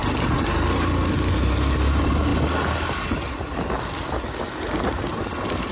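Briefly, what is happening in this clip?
Motorcycle engine running while riding, with wind noise on a helmet-mounted phone's microphone.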